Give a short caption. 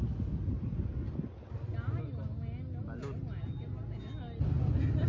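Street traffic.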